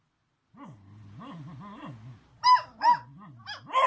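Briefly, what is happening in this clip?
Beagles growling and barking.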